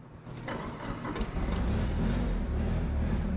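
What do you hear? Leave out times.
A thump as the forklift's seat is swung shut.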